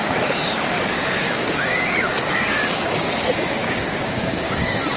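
Small waves washing in over shallow water at the shoreline: a steady hiss of surf. Faint distant voices call out now and then behind it.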